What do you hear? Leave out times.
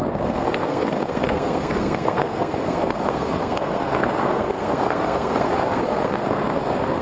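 Steady wind rush on the onboard camera microphone of a Multiplex Easystar RC glider in flight.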